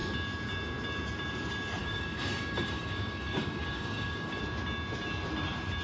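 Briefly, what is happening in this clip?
Freight train rolling past: low rumble and wheel clatter of covered hopper cars and an autorack on the rails, over the steady ringing tone of the grade-crossing signal bell.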